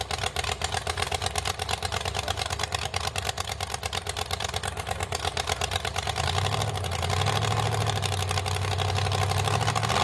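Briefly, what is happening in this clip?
Heavy engines running.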